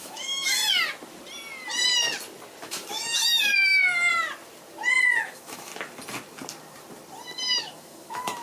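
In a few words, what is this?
kitten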